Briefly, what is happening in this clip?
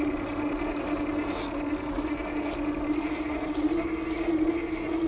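Electric drive of a 1/10 scale RC crawler (Hobbywing Fusion brushless motor and gearbox) whining as it drives, the pitch shifting with speed.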